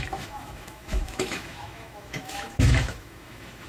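Plastic water bottle, partly filled, thrown in a bottle flip and landing with one loud thud on the carpeted floor about three seconds in, after a couple of softer knocks.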